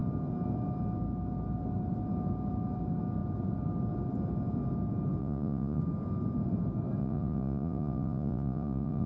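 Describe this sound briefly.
Cabin noise inside an Embraer 190 on approach: a steady loud rush of air and engine rumble from its GE CF34-10E turbofans, with a steady engine whine that wavers slightly in pitch.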